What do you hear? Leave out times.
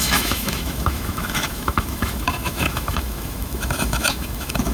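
Small sharp clicks and taps of metal needle-nose pliers gripping and tugging a thin wire through a tight hole in a card-and-plastic model building wall, with handling noise of the model.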